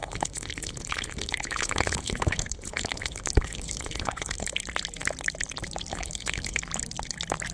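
A thin stream of water pouring from a small plastic tube into a shallow plastic tray, trickling and splashing steadily as the tray fills.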